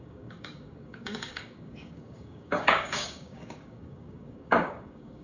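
Metal measuring spoon clinking and tapping while salt is scooped from a wooden salt box into a stainless steel mixing bowl. There are a few light taps, then a louder clatter about two and a half seconds in and a single sharp knock near the end.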